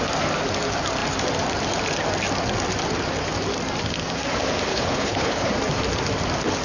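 Steady hissing, crackling ambience of a busy pebble beach, with faint murmuring voices.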